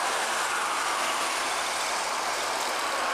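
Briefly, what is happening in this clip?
Small narrow-gauge diesel locomotive running steadily as it approaches along the track.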